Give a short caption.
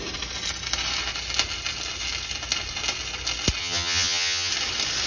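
Stick-welding arc from a 1/8-inch 7018 electrode running a vertical uphill bead.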